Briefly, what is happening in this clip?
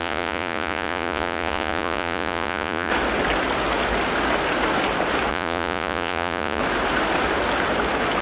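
Steady, even rushing of water with no rise and fall.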